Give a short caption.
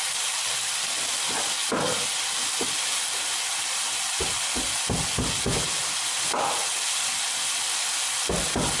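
Duck pieces in spice paste sizzling steadily in a wok over a gas flame. Sharp pops and clicks cut through a few times.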